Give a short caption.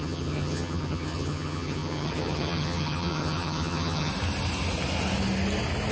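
City street traffic: a steady low engine rumble.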